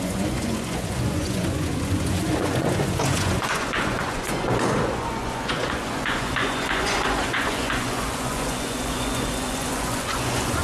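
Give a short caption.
Footsteps on a hard floor over a steady room hiss.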